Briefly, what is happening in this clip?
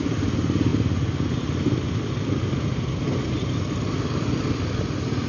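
Motorcycle and motorcycle-tricycle engines running in slow, congested road traffic: a steady low drone.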